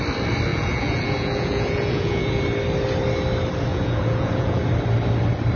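Sandstorm wind blowing steadily, a low rumble with a faint steady hum above it.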